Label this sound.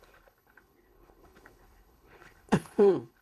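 woman's voice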